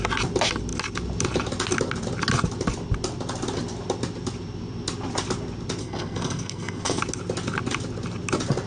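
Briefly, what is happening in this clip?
Typing on an Apple MacBook keyboard.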